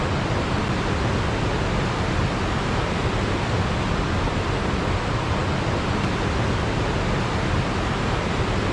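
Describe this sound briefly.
Steady rush of a waterfall pouring into a pool, even and unbroken.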